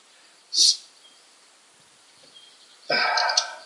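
A beer bottle cap being opened, with a short sharp hiss of escaping gas about a second in. Near the end comes a brief wordless vocal sound from the man.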